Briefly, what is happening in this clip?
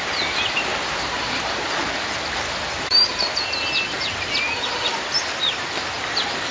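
Steady hiss of falling rain.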